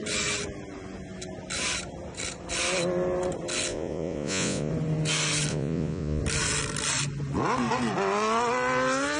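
Motorcycle engines running at road speed, a steady drone broken by short bursts of hiss. About three-quarters of the way in, an engine's pitch drops sharply, then climbs as it revs hard, the loudest part, before easing off.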